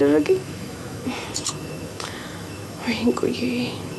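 A woman's voice: the end of a spoken line, then a quiet stretch with a few faint clicks, then a short, soft, breathy utterance near the end.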